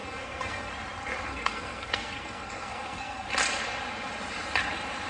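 Ice hockey play in an arena: several sharp cracks of sticks striking the puck or the puck hitting the boards, the loudest about three and a half seconds in, over the rink's steady background noise.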